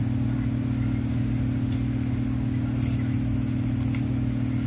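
Steady low electrical hum with a second, higher-pitched hum layered over it, unchanging throughout, with a couple of faint ticks.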